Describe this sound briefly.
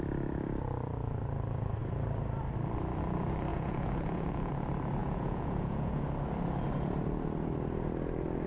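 Motorcycle engine running while riding in traffic.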